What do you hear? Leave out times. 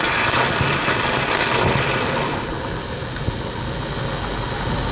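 Oxyacetylene torch flame hissing steadily as thin copper pieces are welded with a copper welding rod.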